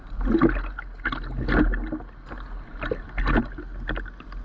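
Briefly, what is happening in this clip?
Water sloshing and splashing against a GoPro's waterproof housing held at the sea surface, heard muffled over a steady low rumble.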